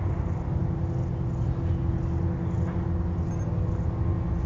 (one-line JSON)
{"title": "Rte du Port, Bourdeau, France - Cloche de Bourdeau", "date": "2020-07-19 12:00:00", "description": "Sonnerie de la cloche de la chapelle de Bourdeau à midi. Beaucoup de bruit de circulation automobile.", "latitude": "45.68", "longitude": "5.85", "altitude": "321", "timezone": "Europe/Paris"}